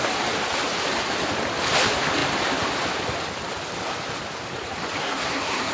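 Steady rush of moving water and waves, with a brief louder surge about one and a half seconds in.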